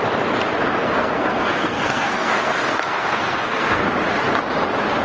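Ice hockey game noise in an indoor rink: a steady wash of skates scraping the ice and crowd noise, with a few faint clicks of sticks and puck.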